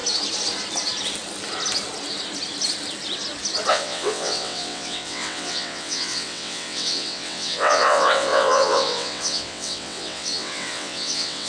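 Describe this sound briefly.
Tissue paper crinkling and rustling as its folded layers are pulled apart and fluffed by hand: a dense run of small, high crackles.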